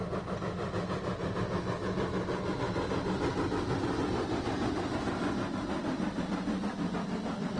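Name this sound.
steam train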